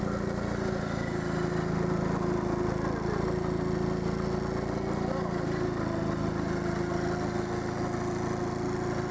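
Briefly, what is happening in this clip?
Small Clinton engine of a 1952 AirCaps Sit'n Cut riding lawnmower running steadily while the mower cuts grass, its pitch holding level.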